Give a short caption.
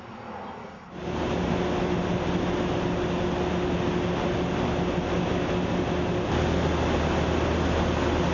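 Subway train in a station.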